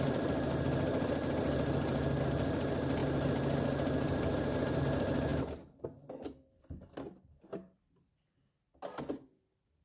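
Domestic sewing machine running steadily at speed, stitching a row across fabric pieces on water-soluble film, then stopping suddenly about five and a half seconds in. A few light knocks and clicks follow as the work is handled.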